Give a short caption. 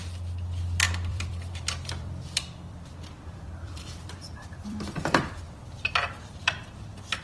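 Ratchet wrench clicking and metal tools knocking as the replacement alternator is bolted into place, in scattered sharp clicks over a steady low hum.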